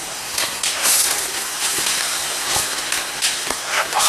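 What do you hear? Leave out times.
Footsteps on a trail covered in dry fallen leaves and dwarf bamboo, the leaves crackling irregularly underfoot.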